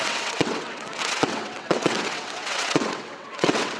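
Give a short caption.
Aerial fireworks display.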